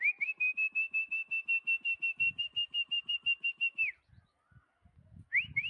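A person whistling a long, high, rapidly warbling note for about four seconds, then short rising whistles near the end: a pigeon keeper whistling to his flock flying overhead.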